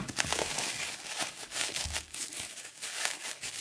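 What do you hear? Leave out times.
Bubble wrap and clear plastic wrap being pulled off a box by hand: continuous crinkling and crackling.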